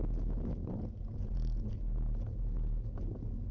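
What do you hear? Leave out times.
Wind buffeting the microphone of a bike-mounted action camera: a loud, low rumble that swells and dips in gusts.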